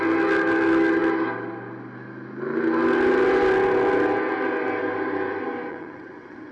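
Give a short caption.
Locomotive air horn sounding a chord of several steady tones in long, loud blasts.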